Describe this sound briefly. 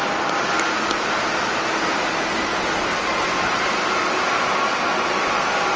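Jet engines of an Airbus A350 airliner at takeoff power as it climbs away. The sound is a steady roar with several held whining tones and fades slightly.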